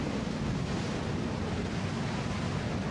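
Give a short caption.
Ocean surf washing in and breaking against a boulder rock wall in a steady rush that swells now and then, with wind buffeting the microphone.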